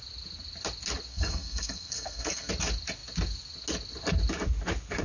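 Scattered light clicks and taps of small parts being handled and fitted by hand on a chainsaw being reassembled.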